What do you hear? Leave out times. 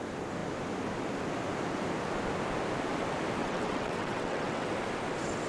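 Ocean surf washing onto the beach, a steady hiss of breaking waves that swells slightly.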